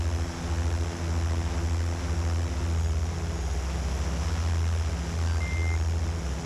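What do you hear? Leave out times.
Multirotor drone's motors and propellers humming steadily at close range, a low buzz with several steady tones above it that never lets up.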